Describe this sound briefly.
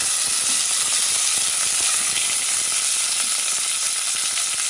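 Diced chicken breast frying in hot oil in a stainless steel pot.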